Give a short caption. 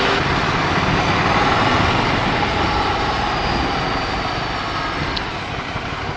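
Ducati Scrambler Sixty2's 400 cc air-cooled V-twin running as the motorcycle rides slowly along a narrow road.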